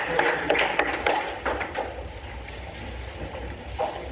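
Sparse applause from a handful of people: a few sharp claps, about three a second, that die out about one and a half seconds in, leaving a low steady room rumble.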